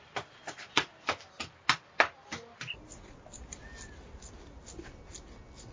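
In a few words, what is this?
clay slapping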